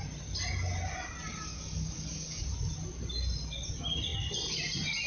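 Birds chirping and singing in the background, short high notes that grow busier in the second half. A steady low rumble runs underneath, louder briefly at the very start.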